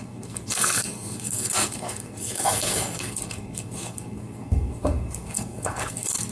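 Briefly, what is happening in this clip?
A tape measure being pulled out and laid across stiff aida cloth.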